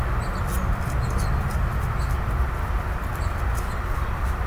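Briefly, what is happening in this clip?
Steady low outdoor rumble, with faint short high chirps and ticks scattered through it.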